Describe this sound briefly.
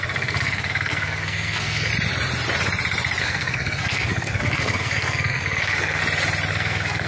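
Outdoor field ambience: a steady low hum under a high, fast-pulsing buzz, with a few light clicks.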